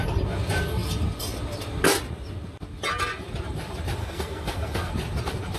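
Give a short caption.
Large lever shears cutting around the rim of a sheet-iron pan: a run of metallic snips and clicks.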